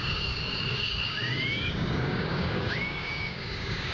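Twin RB199 turbofans of a departing Panavia Tornado rumbling in the distance as it climbs away after an afterburner take-off. A high whine fades out about one and a half seconds in, and three short rising whistles are heard.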